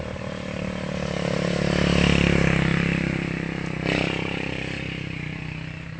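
A motorcycle engine passing by on the road, growing louder to a peak about two and a half seconds in and then slowly fading away. A short knock sounds about halfway through.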